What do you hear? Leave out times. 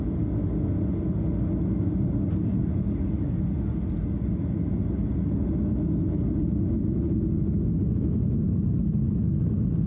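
Boeing 737-800's CFM56-7B jet engines heard from inside the cabin over the wing during the takeoff roll.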